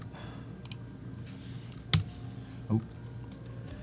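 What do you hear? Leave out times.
A few scattered keystrokes and clicks on a laptop keyboard.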